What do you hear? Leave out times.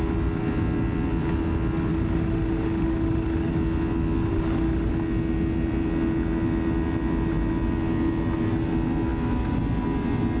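Boeing 737-800's CFM56 engines at takeoff thrust, heard from the cabin over the wing: a loud, steady drone with several held tones, the engines' buzz, over a low runway rumble.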